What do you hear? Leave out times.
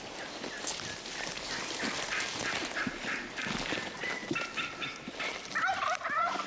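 Wild turkeys gobbling close by.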